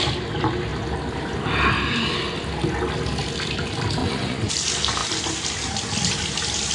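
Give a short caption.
Water running from a bathtub spout onto a person's head and hair and into the tub.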